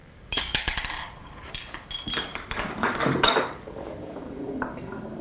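A poker chip tumbling down a run built of wooden blocks, a quick series of clicks and clatters on the wood starting about half a second in, with quieter rattling after about three and a half seconds.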